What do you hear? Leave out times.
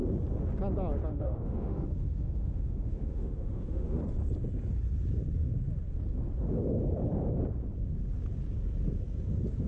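Wind buffeting a GoPro Hero5 Black's microphone on the slope, a heavy low rumble throughout.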